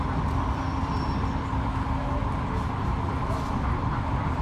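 Steady engine-like drone with a constant low hum, typical of a sound-fitted model diesel locomotive running.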